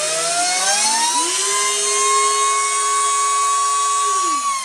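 Miniature belt-driven two-stage Tesla pump and turbine rig, powered by a 12-volt brushed DC motor, whining as it spins up. A rising whine levels off into a steady high tone, and a second, lower tone rises and holds about a second in. Both fall away near the end as the rig spins down.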